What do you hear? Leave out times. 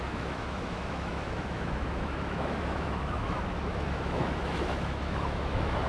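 Gulf of Mexico surf breaking and washing over the shallows, with wind rumbling on the microphone.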